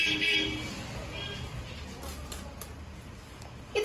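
A vehicle horn sounding two short toots near the start, then a fainter third about one and a half seconds in, over a steady low traffic rumble.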